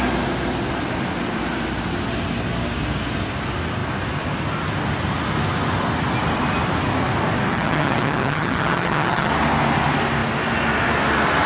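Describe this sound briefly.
Road traffic.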